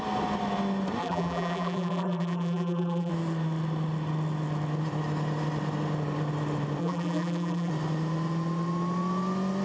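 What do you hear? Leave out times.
Sport motorcycle engine heard from onboard at track speed, with wind rush.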